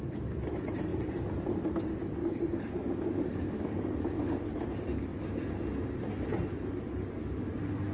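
Steady rumbling drone of a commercial kitchen's grill extraction hood, with a few short clinks of plates and utensils.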